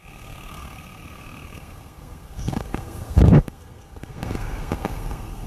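Mountain bike riding on an asphalt road, heard through a phone held at the handlebars: a steady rumble of tyre and wind noise on the microphone, with a few knocks and one loud thump a little past halfway.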